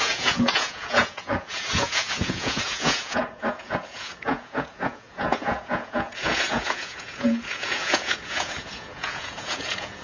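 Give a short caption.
Rustling and crinkling of plastic sheeting and tent fabric as a mat is unfolded and handled.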